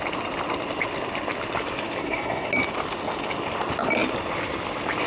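A metal spoon clinking against a pan a few times, about two and a half and three and a half seconds in, while butter is stirred into a boiling coconut-milk masala, over a faint steady simmer.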